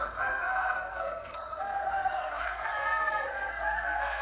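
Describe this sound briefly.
Birds calling over and over, like domestic fowl crowing and clucking.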